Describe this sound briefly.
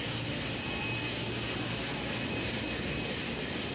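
Steady rushing drone of a large warehouse's industrial fans and machinery, with a faint steady high whine on top.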